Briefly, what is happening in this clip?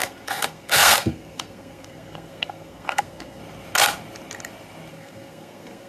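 Irregular sharp clicks and knocks of hand work with small parts and tools: a metal rod pushed into a plastic fan hub, and a cordless drill handled, its keyless chuck twisted to grip a bit. The drill is not run.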